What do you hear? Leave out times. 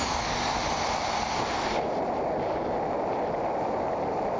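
Steady wind rush over a GoPro's microphone on a Honda CBR600RR motorcycle riding at road speed.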